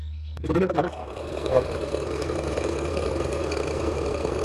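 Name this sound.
blender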